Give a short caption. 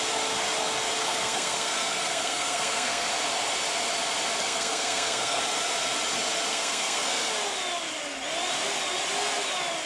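Handheld electric mixer beating eggs in a small jug. A few light knocks come first.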